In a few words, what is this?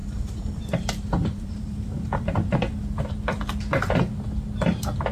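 hand handling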